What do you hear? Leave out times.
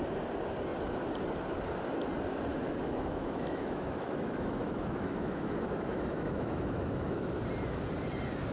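Ocean surf breaking and washing over a rocky shore, a steady rushing noise, with wind buffeting the microphone.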